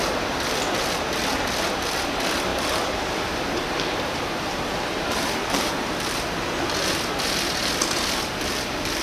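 Steady, even background noise of a busy airport terminal hall, with no distinct events standing out.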